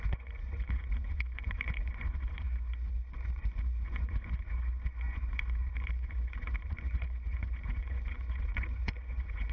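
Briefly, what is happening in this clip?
Trek Superfly 29er mountain bike rolling over a rocky dirt trail: a constant low rumble of wind and vibration on the action camera's microphone, with frequent small clicks and rattles from the tyres and bike over the stones.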